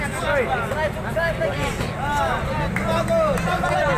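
Spectators and corner men shouting overlapping calls and encouragement during a boxing bout, over crowd chatter. A low steady hum joins about three seconds in.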